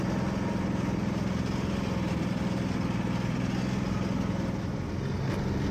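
Quad bike (ATV) engine running steadily while riding a rough dirt track. Its note eases and changes about four and a half seconds in.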